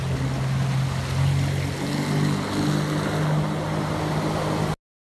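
Motorboat engine running steadily at speed, with water rushing along the hull. The sound cuts off abruptly about five seconds in.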